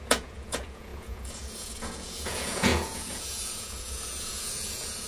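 A few light taps and clicks of a pane of glass being handled, then a steady scratching hiss for about four seconds as a pen-like tool is drawn across the glass, with a short squeak near the middle.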